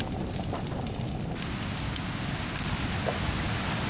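Wood fire crackling under a cooking pot on a stone hearth: scattered sharp pops over a steady, loud, low rushing noise that turns hissier about one and a half seconds in.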